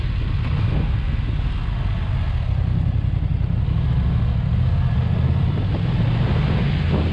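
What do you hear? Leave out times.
BMW F 900 XR motorcycle's parallel-twin engine running at road speed, with wind rushing over the microphone.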